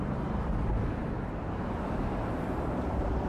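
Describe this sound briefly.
Road traffic noise heard from a bicycle in the street: a steady rush of vehicles and tyres.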